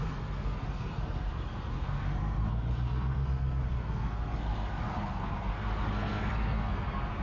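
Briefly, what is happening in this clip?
Car cabin noise in slow stop-and-go highway traffic. The engine's low hum rises in pitch several times as the car pulls forward, over a steady rush of road noise.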